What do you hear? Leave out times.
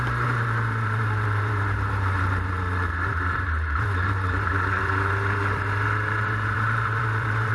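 Open-wheel Formula 3 race car's engine heard onboard, pulling at high revs with a few quick gear changes.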